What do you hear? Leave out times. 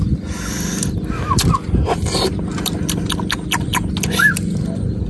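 Close-up mouth sounds of eating: a string of sharp wet clicks and smacks.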